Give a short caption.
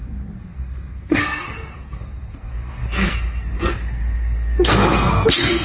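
A person stifling laughter.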